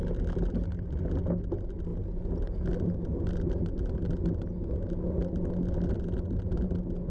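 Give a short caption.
A cyclocross bike ridden fast off-road.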